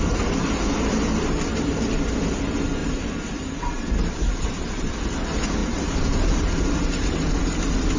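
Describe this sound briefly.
Inside a moving bus.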